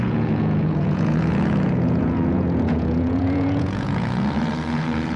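Several demolition derby cars' engines running together, revving up and down as the cars push and manoeuvre.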